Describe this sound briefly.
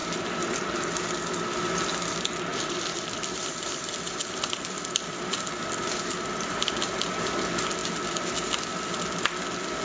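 A striploin steak searing in a hot cast-iron skillet: steady sizzling with scattered crackles and pops, over a faint steady hum.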